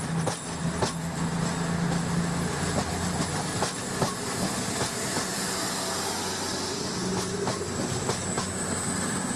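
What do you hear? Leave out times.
East Midlands Trains Class 222 Meridian diesel multiple unit pulling out and running past: a steady drone from its underfloor diesel engines, with clicks of the wheels over the rail joints.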